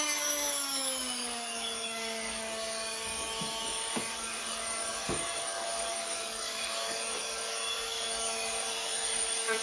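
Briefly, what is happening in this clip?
Corded oscillating multi-tool switched on.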